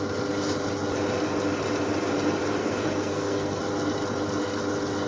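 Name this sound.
lathe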